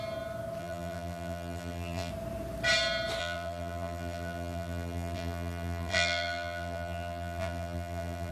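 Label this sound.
church bell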